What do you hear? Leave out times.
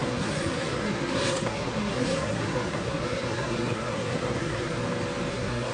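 Cordless drill running steadily at one constant speed with a steady whine, spinning the channel-selector encoder shaft of a Stryker CB radio as a wear test.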